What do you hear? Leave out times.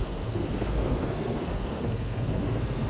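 Heavy rain pouring down with rolling thunder rumbling through it, a steady downpour in a storm.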